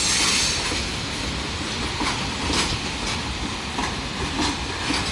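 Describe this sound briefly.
Loaded freight train container wagons rolling past close by.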